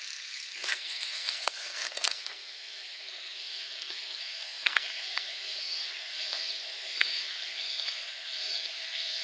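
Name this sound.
insects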